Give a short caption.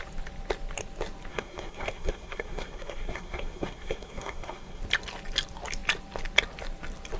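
Close-up biting and chewing of braised ox knee, the soft gelatinous beef knee cartilage and tendon, with many small irregular mouth clicks.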